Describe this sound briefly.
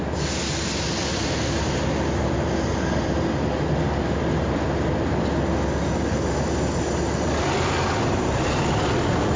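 English Electric Class 37 diesel locomotive, its V12 engine running loud and steady as it approaches and passes hauling coaches.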